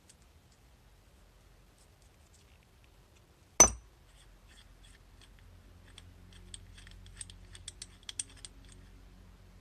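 A single sharp metallic tap about three and a half seconds in, then a run of light metal clicks later on. They come from a 6 mm socket on a small ratchet being tapped onto and worked against the cable retainer of a Mikuni carburetor's throttle slide.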